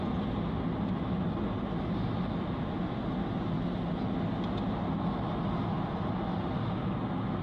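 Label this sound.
car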